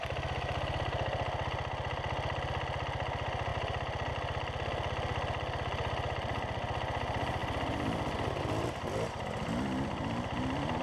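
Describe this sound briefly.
Dirt bike engine running at low revs while ridden along a dirt trail, the revs rising briefly a few times as the throttle opens.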